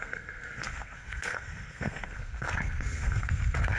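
Footsteps of a person walking, a scattering of scuffs and sharp knocks that grow louder toward the end, over a low rumble.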